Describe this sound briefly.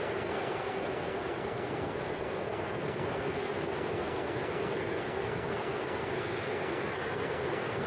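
Gulf of Mexico surf washing in over a sandy beach, with wind buffeting the microphone.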